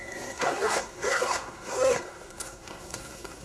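A zipper on a leather document folder being pulled shut, in three short rasping strokes.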